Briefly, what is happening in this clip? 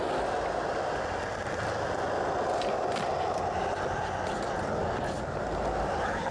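Skateboard wheels rolling steadily over smooth concrete, with a few sharp clacks of the board hitting the ground scattered through.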